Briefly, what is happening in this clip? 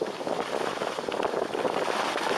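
Skis scraping and carving over packed snow.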